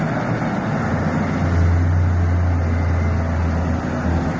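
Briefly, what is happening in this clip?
A heavy vehicle's engine running with a steady, noisy roar.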